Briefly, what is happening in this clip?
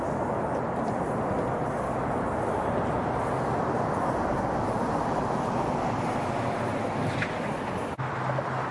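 Freeway traffic noise.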